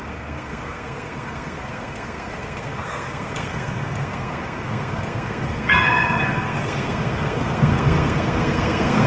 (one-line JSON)
{"title": "Rue Gallait, Schaerbeek, Belgique - Street ambience", "date": "2022-02-23 13:30:00", "description": "Cars, trams and distant conversations.\nTech Note : Ambeo Smart Headset binaural → iPhone, listen with headphones.", "latitude": "50.87", "longitude": "4.37", "altitude": "28", "timezone": "Europe/Brussels"}